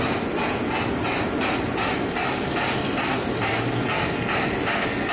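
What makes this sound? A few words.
model train sound car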